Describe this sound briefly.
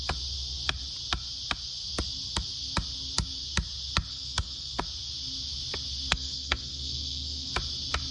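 Steady high-pitched drone of insects.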